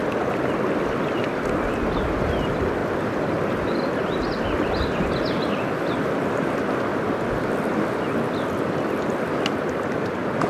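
Steady rush of the Pine River, a mountain river flowing over rocks. A few faint high chirps come about halfway through, and a short knock near the end.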